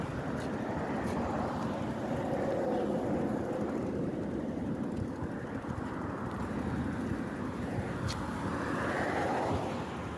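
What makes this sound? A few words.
wind noise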